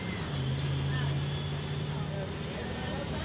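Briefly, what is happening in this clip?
Interior sound of a Mercedes-Benz OF-1519 front-engined city bus under way, its diesel engine note stepping up and down as the bus speeds up and eases off, with a steady high whine over the top.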